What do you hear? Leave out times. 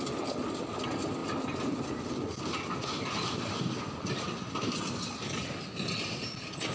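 Tractor engine running as it tows a two-axle trailer loaded with steel sections, the load and trailer rattling and clanking over rough ground.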